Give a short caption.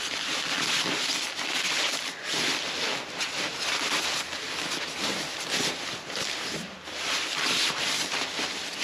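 Nylon fabric rustling and crinkling in irregular surges as a down sleeping bag is stuffed by hand into a waterproof compression sack.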